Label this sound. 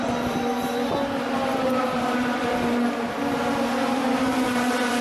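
race car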